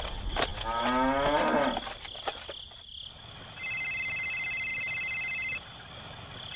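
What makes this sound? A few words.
cow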